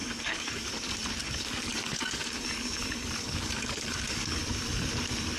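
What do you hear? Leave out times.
Mountain bike riding fast down a dirt singletrack: rumble of the tyres on the dirt, with the bike rattling and knocking over bumps and wind buffeting the microphone.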